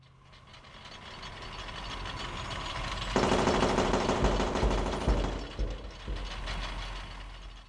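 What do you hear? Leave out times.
A harsh, dense wash of noise in a slideshow soundtrack.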